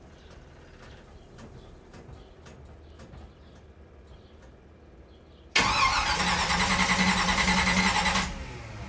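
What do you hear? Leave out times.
1955 Chevy pickup's engine cold-starting.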